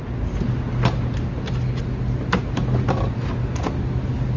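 Scattered light clicks and taps, about half a dozen, from hands and tools working on a car's plastic radiator fan assembly as it is freed from its mounts, over a low steady hum.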